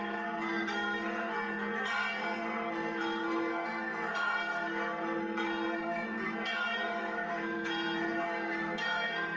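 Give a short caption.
Several church bells in a village bell tower, struck by ringers in the belfry in quick, even succession and pealing without a break.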